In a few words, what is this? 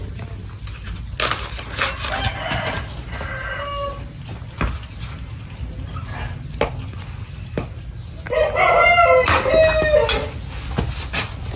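rooster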